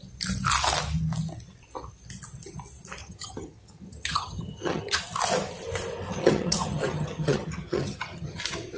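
A person biting into and chewing crispy-coated deep-fried chicken: faint, irregular crunches and chewing crackles, with a short lull near the end.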